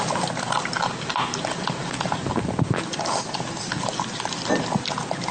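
Cavalier King Charles Spaniel puppy chewing and crunching his food: faint, irregular crunches and sharp clicks.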